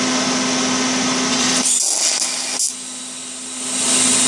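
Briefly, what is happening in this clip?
Steady electrical hum of a running TIG welding machine.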